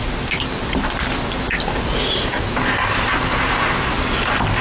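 Scattered light clicks and taps of chopsticks against plastic dumpling trays and a bowl while eating.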